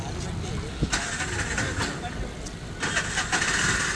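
Low rumble of a vehicle engine running close by, with a hissing noise that swells about a second in and again near the end, and faint voices.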